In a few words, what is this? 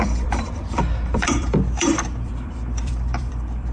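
hand tools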